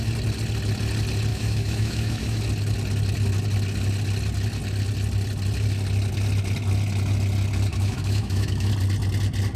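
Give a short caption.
A cammed 1997 Dodge Viper GTS 8.0-litre V10 idling, heard at its rear exhaust: a steady, loud low rumble with an uneven, lopey beat from the aftermarket camshaft.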